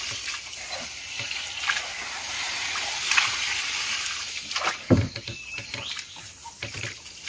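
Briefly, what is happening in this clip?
Water sloshing around a small rowboat being paddled.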